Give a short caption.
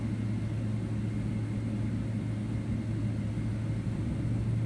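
Cabin noise of a Boeing 777-200LR taxiing, its GE90 turbofan engines at idle: a steady low hum with a faint high whine.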